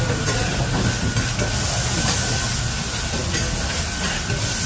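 Noodles frying with a steady sizzle on a hot steel flat-top griddle, with a metal spatula now and then scraping and tapping the plate as they are tossed.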